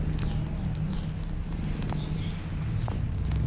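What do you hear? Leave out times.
Newborn kittens suckling at their mother.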